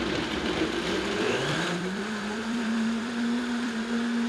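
High-speed countertop blender running, blending soaked nuts and water into a cream; its motor pitch rises as the speed is turned up about one and a half seconds in, then holds steady at the higher speed.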